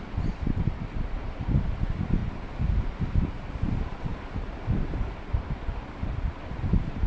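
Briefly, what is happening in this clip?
Wind buffeting the microphone: a loud, uneven low rumble that surges and dips irregularly, with no speech over it.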